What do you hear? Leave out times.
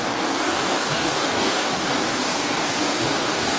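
Rocky mountain stream rushing over small cascades.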